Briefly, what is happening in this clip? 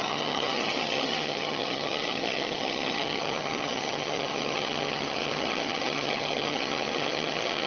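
Handheld gas plumbing torch burning with a steady hiss as it heats copper pipe and brass fittings to sweat the joints with solder.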